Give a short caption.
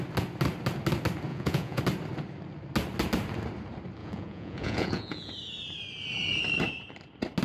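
Daytime fireworks display: a loud, dense barrage of bangs and crackling shell bursts.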